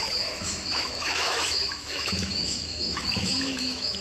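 Pool water sloshing and splashing gently as a girl moves through it, handling wet clothes. Behind it an insect chirps steadily, about twice a second.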